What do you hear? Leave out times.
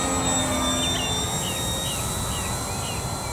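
Electric motor and propeller of a Durafly Tundra RC model plane whining faintly at a distance.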